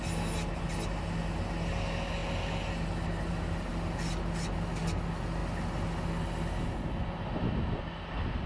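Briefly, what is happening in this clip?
Heavy truck's diesel engine running steadily, with a few light clicks over it.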